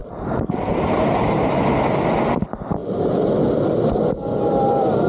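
Waterfall crashing down right in front of the microphone: a dense, steady rush of falling and splashing water, dipping briefly in level a few times.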